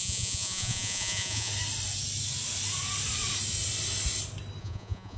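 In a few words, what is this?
servo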